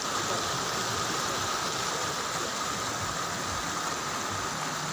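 Fast mountain stream rushing over rocks in white water, a steady loud rush of running water.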